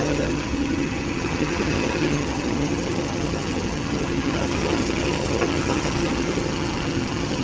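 JCB 3DX backhoe loader's diesel engine running steadily while its backhoe arm and bucket dig and lift soil.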